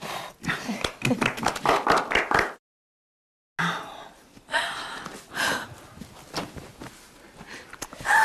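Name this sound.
human breathing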